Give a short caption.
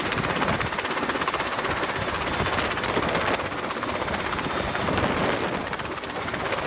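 Sikorsky S-58ET cargo helicopter, a turbine conversion of the S-58, hovering close overhead with a load slung on a long line: a steady, loud rotor and engine noise.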